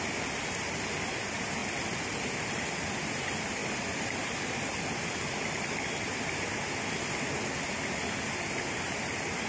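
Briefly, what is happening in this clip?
Steady rush of a jungle stream running over rocks.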